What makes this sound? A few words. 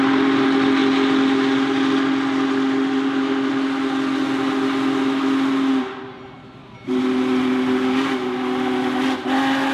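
steam locomotive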